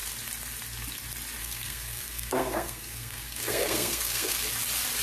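Ginger and garlic frying in hot oil with mustard seeds in a nonstick pan, a steady sizzle. It gets louder a little past halfway, when a spatula stirs them.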